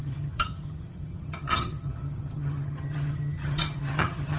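Lug wrench clinking on a wheel's lug nuts as they are tightened in a criss-cross order: four sharp metallic clinks, over a steady low hum.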